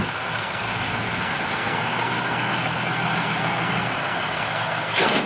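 Diesel engine of a six-wheel dump truck running steadily as the truck creeps forward with its bed raised, tipping soil; the engine note changes about four seconds in. A brief loud noise comes near the end.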